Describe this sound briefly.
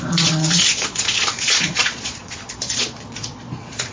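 Snack packaging crinkling and rustling in dense, irregular crackles as a bag of mini Kit Kats is opened and the small bars are unwrapped.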